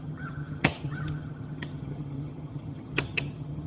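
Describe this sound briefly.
Wood fire in a small sap-boiling stove crackling, with scattered sharp snaps and pops over a steady low rumble.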